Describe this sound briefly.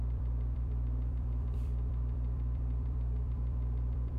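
Steady low electrical mains hum picked up by the recording.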